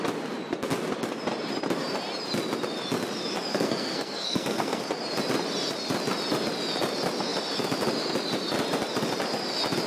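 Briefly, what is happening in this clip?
Fireworks and firecrackers going off in a dense, continuous crackle of bangs that grows thicker as it goes.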